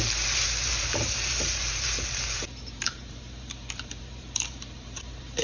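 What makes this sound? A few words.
knife chopping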